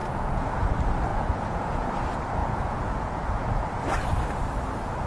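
Steady outdoor background noise with a low rumble, and a brief swish about four seconds in as a spinning rod casts a spoon lure.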